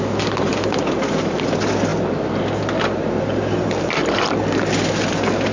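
Plastic fish bags crinkling as they are handled, with a few short sharp crackles, over a steady low hum.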